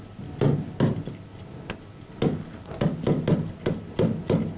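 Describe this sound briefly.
Plastic stylus tip tapping and clicking on the glass of an interactive touchscreen display while handwriting on it.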